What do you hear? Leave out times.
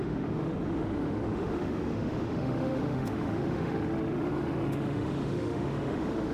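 Dirt-track race car's engine running hard at racing speed, heard loud from on board the car, with a fairly steady engine note that shifts slightly with throttle.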